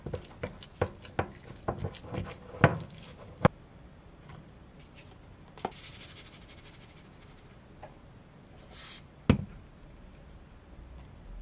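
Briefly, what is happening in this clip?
Kitchen food-prep sounds: a wooden spatula mashing and mixing baked sweet potato in a glass bowl.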